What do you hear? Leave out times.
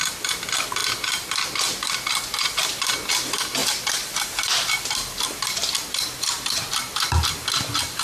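Vintage German Weimar Uhren mechanical kitchen timer running, its clockwork giving a fast, even ticking, with a few louder knocks and rubbing sounds from the dial being turned and the timer being handled.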